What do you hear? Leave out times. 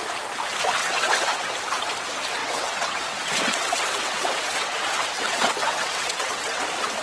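Lake water lapping gently against a small boat's hull: a steady patter of small irregular splashes and trickles.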